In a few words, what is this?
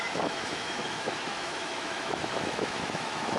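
streetcar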